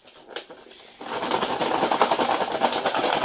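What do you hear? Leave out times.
Fried popcorn chicken pieces being shaken in a lidded plastic food tub to coat them in seasoning powder.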